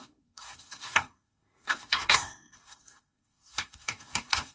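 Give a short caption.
Small hard parts of an amplifier being handled and cleaned on a workbench.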